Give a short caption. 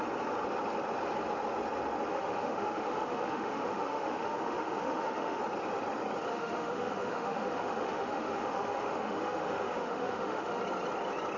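Tractor engine sound running steadily at an even pace, with no revving or pauses.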